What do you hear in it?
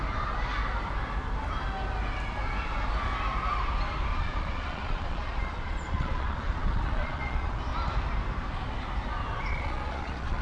Soundscapes > Urban
City of Ghent 4
Soundscape of the city of Ghent. December 2025. Recorded with Stogie microphones in a Zoom F3.
ambiance, belgium, city, gent